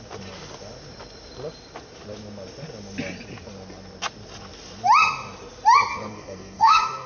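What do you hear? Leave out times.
Steady high-pitched drone of forest insects throughout.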